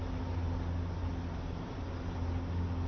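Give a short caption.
Towboat's engines running steadily at cruising speed under the load of a boat on tow, a low drone with a steady rushing hiss of wind and water over it.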